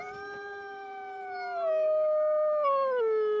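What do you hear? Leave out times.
Arctic wolves howling.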